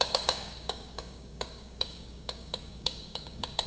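Chalk clicking and tapping against a chalkboard as characters are written: a series of sharp, irregular clicks, a few a second.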